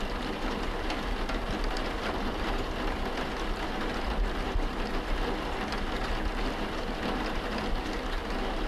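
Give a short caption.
Steady pouring rain, an even hiss of drops.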